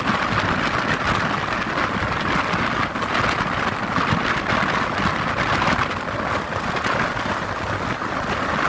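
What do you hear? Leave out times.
Passenger train running at high speed, heard from an open coach doorway: a steady, loud rush of wind and wheel-on-rail noise with many small clicks.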